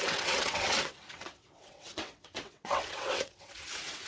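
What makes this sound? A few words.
packing paper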